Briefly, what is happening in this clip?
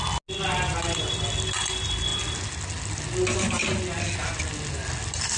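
Metal spoon stirring cooked ridge gourd and onion in an aluminium pot, with irregular clinks of the spoon against the pot over a low steady hum.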